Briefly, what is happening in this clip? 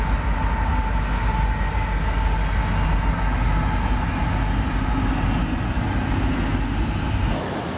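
A train rumbles past with steady tones over the rush of a river in spring flood.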